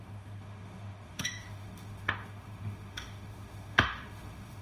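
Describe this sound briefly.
Metal potato masher pressing boiled potatoes in a glass bowl: soft squashing with irregular sharp knocks of the masher against the glass, about six in all.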